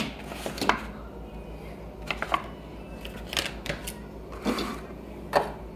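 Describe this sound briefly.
Die-cast toy cars set down and handled on a wooden tabletop: a scattering of light knocks and clicks.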